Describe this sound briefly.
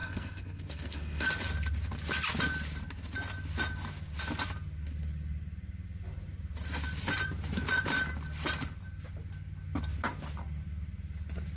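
Metal aerosol cans being handled on a shelf.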